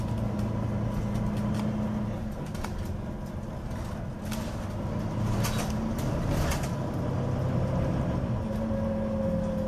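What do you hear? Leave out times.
Dublin Bus GT-class bus heard from inside while under way: its diesel engine runs and shifts in pitch as the bus pulls along, with scattered rattles and clicks from the cabin fittings.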